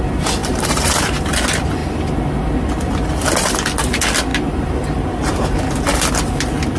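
Packets of instant mashed potatoes being handled and sorted: short bursts of crinkling and rustling in three clusters, over a steady low hum.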